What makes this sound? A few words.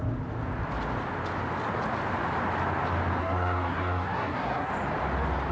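noise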